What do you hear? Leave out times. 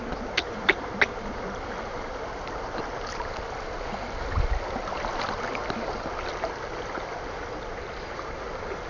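Shallow rocky stream water running steadily.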